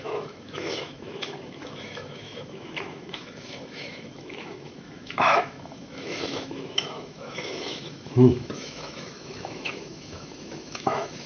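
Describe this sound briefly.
Mukbang eating sounds from someone eating pork: chewing, with scattered clinks and scrapes of utensils against a dish.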